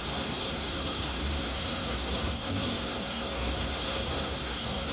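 Steady radio static hiss from a Hitachi HTA-07 stereo tuner amplifier tuned between stations, no station coming through.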